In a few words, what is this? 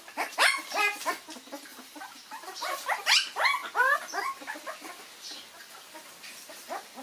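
puppy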